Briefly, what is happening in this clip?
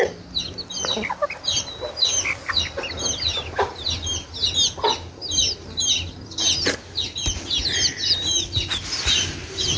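A flock of chickens with chicks.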